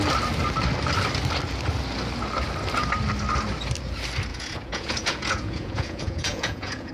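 Aggrozouk tool carrier's metal frame, hoe sweeps and wheels rattling and clicking as it rolls along a spinach row, hoeing the soil. Irregular sharp clicks and ticks, with a faint squeak in the first few seconds and one loud click near the end.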